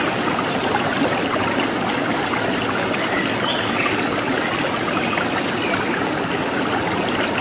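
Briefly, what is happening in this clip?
Steady trickling, flowing water, like a small stream, with small scattered higher blips over the top.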